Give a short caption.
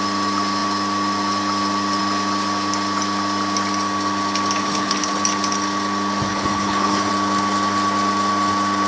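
Milling machine spindle running steadily as a 17.5 mm drill is fed into an aluminium motorcycle cylinder head: a constant motor hum and whine with a hiss of cutting.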